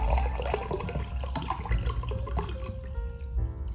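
Water poured into a glass vessel, splashing and gurgling for about the first two and a half seconds, then thinning out.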